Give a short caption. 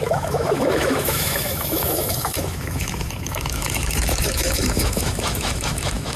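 Steady trickle of stream water.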